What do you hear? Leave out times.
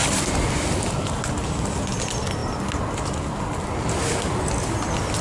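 A tent stake being worked into leaf-littered ground by hand: a few scattered sharp clicks and small rustles over steady low background noise.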